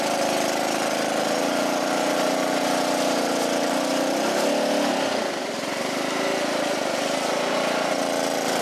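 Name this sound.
boat motor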